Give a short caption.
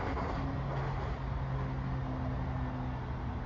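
Running noise inside a JR East E235 series commuter train car at speed: a steady rumble of wheels on rail under a constant hum.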